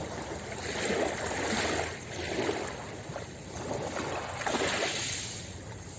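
Small ocean waves washing in and out over a pebble beach, in several rising and falling swells of wash. The sound drops out completely for a moment at the very end.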